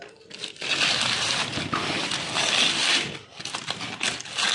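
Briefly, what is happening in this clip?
Aluminium foil crinkling as it is pulled open by hand from around a baked fish.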